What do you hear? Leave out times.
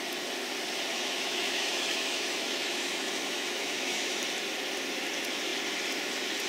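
Steady outdoor background hiss.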